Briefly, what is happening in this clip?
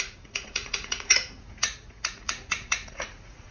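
Hand ratchet clicking as a bolt is run down, the pawl ticking in quick bursts on each back-swing of the handle.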